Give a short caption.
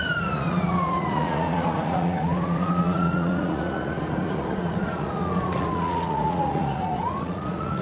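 A siren wailing in slow rising and falling sweeps over the steady drone of fast boat engines.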